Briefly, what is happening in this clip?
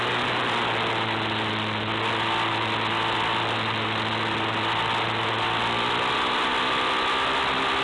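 Vehicle engine running at speed, its note shifting down and up in steps a few times, under loud rushing noise of wind and tyres on a gravel road.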